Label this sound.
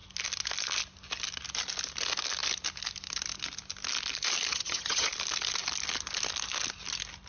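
plastic wrapper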